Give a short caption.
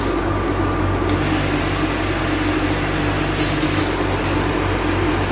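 Steady low hum of a kitchen appliance, such as a cooktop or extractor fan, running under a pot of simmering broth.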